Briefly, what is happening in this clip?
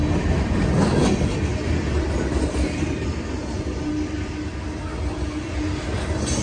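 Coal hopper cars of a freight train rolling past, steel wheels clattering over the rails with a steady rumble.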